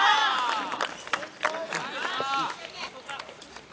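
A man's loud, drawn-out shout that fades over the first second, then a shorter call about two seconds in, with scattered light knocks between them.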